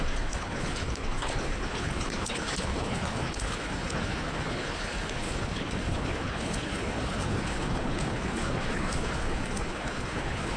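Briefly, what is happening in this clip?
Wood campfire in a metal fire stand crackling.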